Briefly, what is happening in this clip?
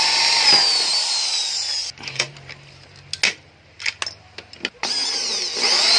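Electric drill boring rivet holes through a stainless steel patch on a bicycle frame's head tube.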